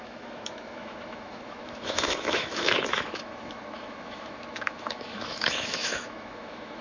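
A person biting into a chunk of fresh pineapple and chewing it. There are two loud crunching bites, a longer one about two seconds in and a shorter one about five and a half seconds in.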